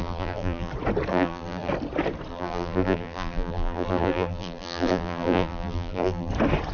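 Paddle strokes in seawater, with water splashing and slapping irregularly against the hull of a stand-up paddleboard, over a steady low wind noise on the microphone.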